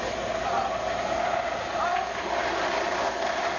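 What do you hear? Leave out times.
Skateboard wheels rolling down a concrete slope under seated riders: a steady rumble with occasional sharp clacks.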